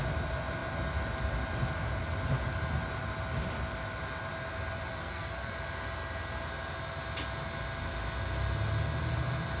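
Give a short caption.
Cabin noise inside a moving Mercedes-Benz Citaro C2 G articulated bus.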